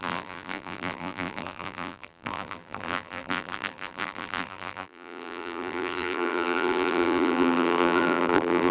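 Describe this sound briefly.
A Surform shaping plane rasping down blue insulation foam in quick, uneven strokes as a gully is carved out.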